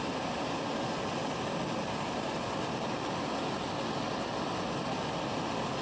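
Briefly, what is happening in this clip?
Bernzomatic MAP-gas hand torch burning steadily, its flame held on a steel shrink-fit tool holder to heat it for inserting a tool. An even rushing noise with no change in level.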